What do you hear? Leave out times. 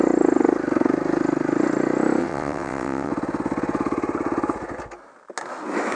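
Dirt bike engine running at low, steady revs over a rocky trail, with frequent knocks and clatter.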